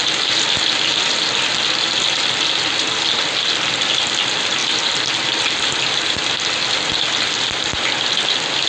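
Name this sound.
frying okra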